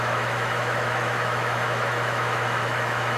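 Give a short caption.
Metal lathe running under power feed while a single-point threading tool takes a light chasing pass along a thread: a steady mechanical hum with cutting and gear noise.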